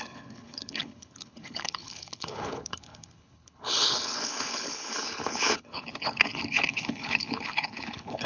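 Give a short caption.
Close-miked eating of spicy instant ramen.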